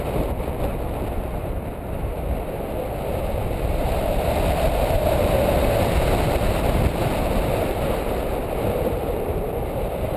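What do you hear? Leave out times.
Airflow of tandem paraglider flight rushing over a GoPro's microphone.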